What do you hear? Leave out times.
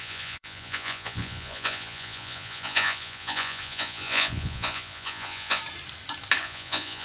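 Tadka of mustard seeds, chana dal and green chillies sizzling in hot oil in a stainless steel pan.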